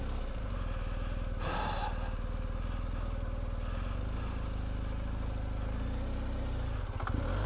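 BMW adventure motorcycle engine running at low speed off-road, heard from the rider's seat. There is a short rush of noise about one and a half seconds in, a click about seven seconds in, and then the engine revs rise and fall near the end.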